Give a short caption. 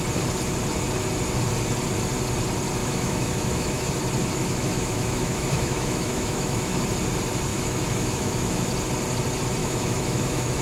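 Garbage truck engine idling steadily, an even mechanical hum with no change in level.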